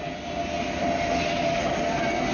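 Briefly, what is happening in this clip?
Mechanical power hammer forging hot steel.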